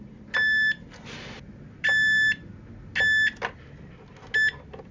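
Multimeter continuity beeper sounding four times in uneven lengths, one very short, as the test probes touch and leave the terminals. The beep signals a closed connection between the power supply's earth and ground terminals, showing the ground is not floating.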